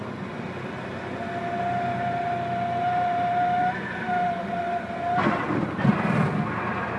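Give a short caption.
Cabin noise of a Cessna 172 landing: the engine running at low power under a steady rush of air, with a steady high horn tone sounding on and off, typical of the stall warning horn in the flare. Three louder rushes cut in briefly.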